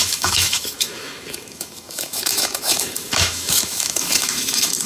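Foil wrapper of a basketball trading card pack crinkling and tearing as it is opened by hand, in irregular sharp crackles and rustles, the loudest about three and a half seconds in.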